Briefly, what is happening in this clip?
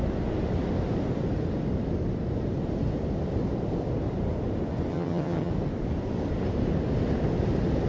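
Ocean surf washing over a rocky shore: a steady rushing wash with a few louder swells of hiss as waves break, and wind rumbling on the microphone.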